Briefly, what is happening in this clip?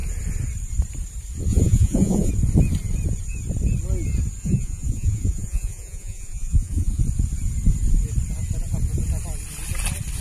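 Wind buffeting the microphone as an uneven low rumble.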